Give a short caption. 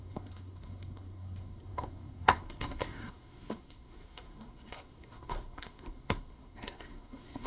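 Irregular light clicks and taps of computer parts being handled as the iMac's video card, on its metal bracket, is picked up and set into place on the logic board.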